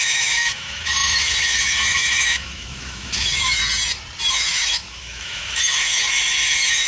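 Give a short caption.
Electric bench grinder sharpening the edge of a steel riding-mower blade.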